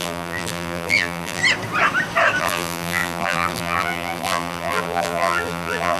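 Dog whining and yelping in excitement: a rapid run of short, high-pitched yips and squeals, starting about a second in.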